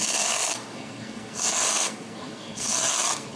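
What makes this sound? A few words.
whipped cream can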